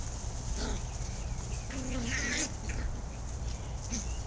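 Puppies playing, with a few short yips and whines about half a second in, near the middle and near the end, over a steady low hum.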